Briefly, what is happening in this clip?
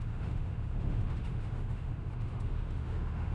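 Truck engine running steadily with road noise, heard from inside the cab while driving.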